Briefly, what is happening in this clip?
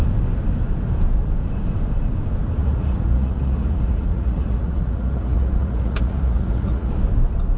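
Interior cabin sound of a 2008 Audi A6 C6 with a 2.4-litre V6 petrol engine at motorway speed: a steady low engine drone under tyre and road noise.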